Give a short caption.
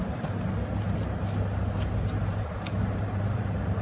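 Aquarium pump running with a steady low hum under a soft hiss, with a few faint clicks.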